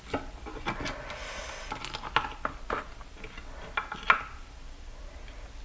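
A metal spoon scraping and clicking against split beef marrow bones as soft marrow is scooped out: a scattering of small, sharp clicks and scrapes.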